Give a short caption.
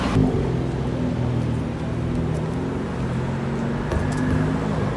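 City transit buses' engines pulling away and passing close by, in several short takes. The engine note rises in pitch as a bus accelerates from a stop, and it swells again as another bus goes by, over street traffic.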